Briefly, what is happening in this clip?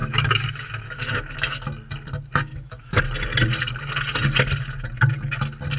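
Galahs feeding right at the microphone: a dense run of quick clicks and scrapes from beaks and claws working seed on the feeding tray, with bouts of rasping noise coming and going.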